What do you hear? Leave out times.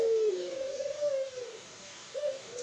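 Young puter pelung, a long-cooing domestic ringneck dove, cooing over and over.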